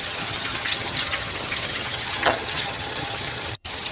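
Chicken pieces frying in hot oil in an aluminium kadai, nearly done: a steady sizzle with small crackling pops. It cuts out for an instant a little before the end.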